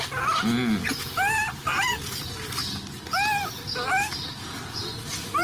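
Puppy whimpering: short, high whines that rise and fall, about six of them, a second or so apart.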